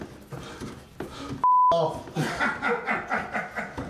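A censor bleep: one short steady beep a little before halfway, with all other sound muted under it, covering a word. Men chuckling and laughing follow it.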